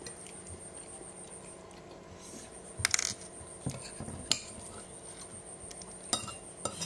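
Metal spoons clinking and scraping against plates and bowls during a meal: a handful of separate sharp clinks, the first about two and a half seconds in and the rest spread toward the end.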